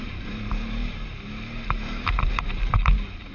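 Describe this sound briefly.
Can-Am 500 XT ATV engine running under load, its revs rising and falling as it climbs a rough, rocky forest trail. Frequent knocks and clatter come from the machine jolting over rocks and roots.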